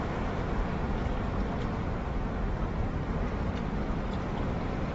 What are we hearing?
Soundscapes > Nature
Beach, waves rolling in across stereo field, close lapping waves, occasional gulls flying to and from distant cliffs
Standing perpendicular to shoreline with the waves going left to right. Recorded with: Tascam DR-05x, no processing.
beach, beachscape, coast, ocean, scotland, sea, seascape, seaside, shore, stranaer, waves